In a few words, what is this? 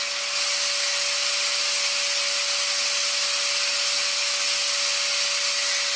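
angle grinder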